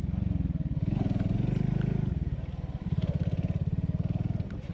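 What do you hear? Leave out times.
125cc pit bike's single-cylinder engine running under load on a rough trail, its pitch rising and falling again and again as the throttle is opened and closed, with brief drops as the rider backs off.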